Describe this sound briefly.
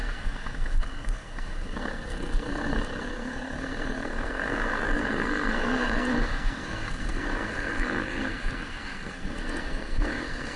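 Motocross dirt bike engine racing, heard from on board: the revs rise and fall again and again with throttle and gear changes. Low rumble and knocks from the rough track run under it.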